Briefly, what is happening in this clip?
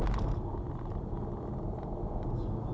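Car driving, heard from inside the cabin: a steady low rumble of engine and tyres on a dirt road.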